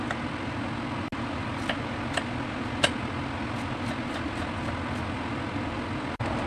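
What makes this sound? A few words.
background hum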